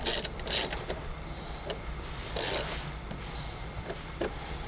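A few short scrapes and clicks from a socket wrench on an extension working a headlight mounting screw against the plastic headlight housing and its bracket. The longest scrape comes between two and three seconds in.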